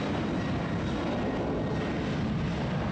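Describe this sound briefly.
Boeing 737's twin jet engines at takeoff thrust during the takeoff roll and climb-out.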